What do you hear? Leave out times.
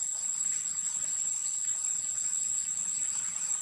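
Insects buzzing in a steady, unbroken high-pitched drone.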